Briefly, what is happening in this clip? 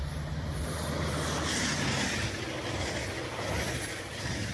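Metrolink commuter train of bilevel coaches passing at about 127 km/h.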